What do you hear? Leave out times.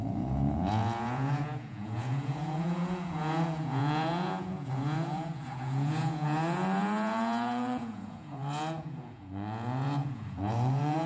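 Mazda RX-7 FC's 13B rotary engine revving hard while drifting.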